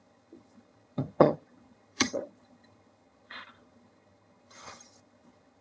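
A video-call audio line on which the remote speaker's voice has dropped out: only a few sharp clicks and knocks, about one to two seconds in, and two brief hissy bursts later, over an otherwise quiet line.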